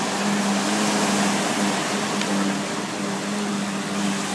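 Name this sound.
boat engine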